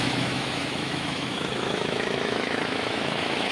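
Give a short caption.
Steady rush of wind and traffic noise on a handheld phone microphone carried on a moving bicycle in city traffic.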